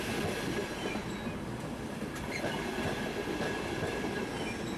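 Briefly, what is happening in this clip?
A Frecciarossa high-speed train rolling along the platform.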